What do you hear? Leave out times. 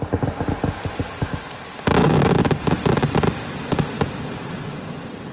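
Aerial firework shells bursting.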